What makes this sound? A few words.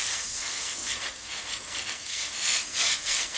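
spray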